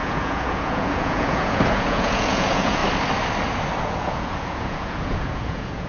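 Road traffic going past on a street, one vehicle's tyre and engine noise swelling and fading around the middle.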